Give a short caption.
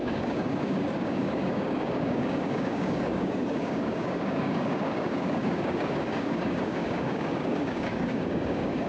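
Freight train of tank cars and boxcars rolling past, a steady rumble and clatter of steel wheels on rail.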